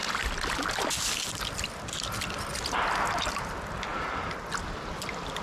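Hooked brown trout splashing at the surface of a shallow creek as it is brought to the net: small splashes and water trickling, with many short scattered clicks.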